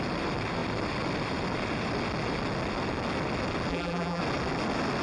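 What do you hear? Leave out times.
Steady rush of wind over the microphone mixed with engine and road noise from a touring motorcycle cruising at a constant speed.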